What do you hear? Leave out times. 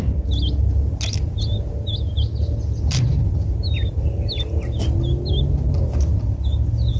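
Small birds chirping continuously in quick, short, high chirps, with a few sharp taps scattered through and a steady low rumble underneath.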